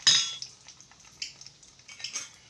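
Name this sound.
spoon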